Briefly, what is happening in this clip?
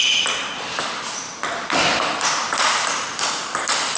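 Table tennis rally: the ball clicking off the rubber-faced bats and bouncing on the table in a quick, irregular string of hits.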